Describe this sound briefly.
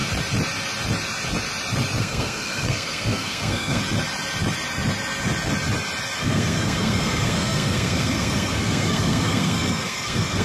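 Shockwave jet truck's three Pratt & Whitney J34 jet engines running.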